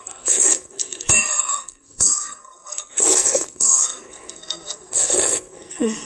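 Metal spoon clinking and scraping against a ceramic bowl as sauce is scooped up, with a few sharp clinks, between short slurps of sauce from the spoon.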